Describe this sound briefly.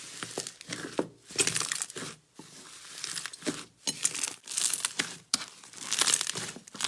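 Slime being squeezed and kneaded by hand: a dense run of wet crackling and popping clicks.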